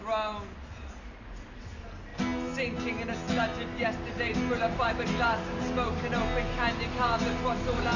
A Band of Buriers / Happening N°1 / Part 8